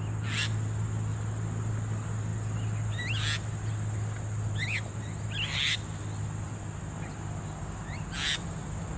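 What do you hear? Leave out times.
Javan mynas giving short, sharp calls at irregular intervals, over a steady high hiss and a low hum.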